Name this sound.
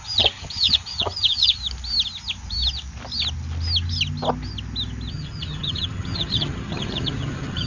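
chick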